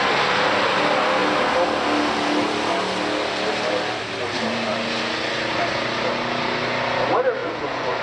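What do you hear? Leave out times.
Two V8 muscle cars at full throttle in a drag race, a 1972 Ford Gran Torino Sport and a 1962 Chevrolet Corvette with its small-block V8, heard from the grandstand as they run down the track. The engine notes shift in pitch several times along the run.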